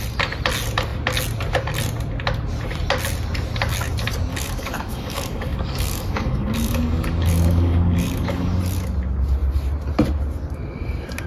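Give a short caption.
A hand tool tightening the bolts on a pressure washer's handle frame.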